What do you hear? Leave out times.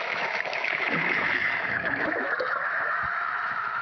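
Water gurgling and sloshing over an underwater action camera held below the surface while snorkeling.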